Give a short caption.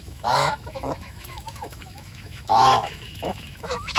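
Domestic geese honking: a long series of short, loud calls, often in quick pairs or overlapping from several birds, with brief gaps between.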